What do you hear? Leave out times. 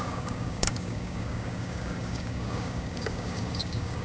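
A steady low mechanical hum, like a motor or engine running, with a few light clicks over it.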